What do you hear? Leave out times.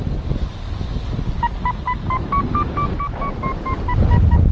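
Paragliding variometer beeping in strings of short tones whose pitch rises and falls in slow arcs, the sign of the glider climbing in lift, over heavy wind noise on the microphone that swells in gusts.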